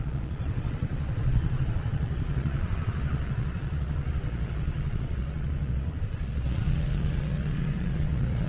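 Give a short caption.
City street traffic: cars and buses running past, with a motorcycle engine idling close by as it waits at a crosswalk.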